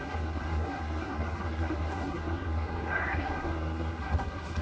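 Himalayan cat mewing: short, thin calls, one about three seconds in and another at the very end, over a steady low hum.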